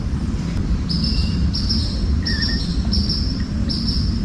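An insect chirping in a steady rhythm: short, high chirps about every two-thirds of a second, starting about a second in, over a low steady outdoor background.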